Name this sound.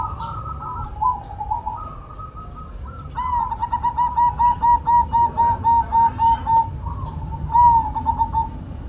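zebra dove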